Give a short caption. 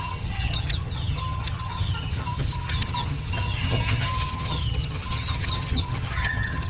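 Lovebird tearing and nibbling at leaves with its beak: an irregular patter of small clicks and crackles, with short bird chirps scattered through it.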